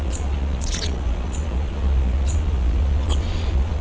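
Computer mouse clicking about five times, roughly one click every second or less, the sharpest about a second in, over a steady low hum.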